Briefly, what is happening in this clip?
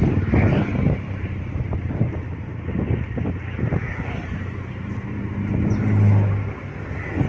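Motorcycle engine running at road speed, heard from on the bike, with wind noise on the microphone.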